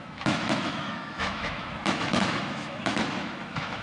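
Aerial fireworks shells bursting overhead: about ten sharp bangs at irregular intervals, some in quick pairs, each trailing off in a short echo.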